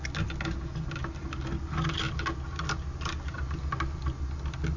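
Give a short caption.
Small metallic clicks and rattles of wire strippers and stiff copper wires being handled and stripped at an electrical box, over a steady low hum.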